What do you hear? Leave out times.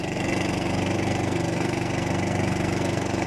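Engine of an outrigger fishing boat under way, running steadily at cruising speed, with an even rapid pulsing and a steady hiss above it.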